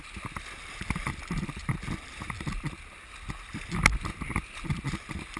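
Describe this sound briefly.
River water rushing through shallow riffles around a kayak, with kayak paddle strokes and irregular low buffeting on the camera microphone.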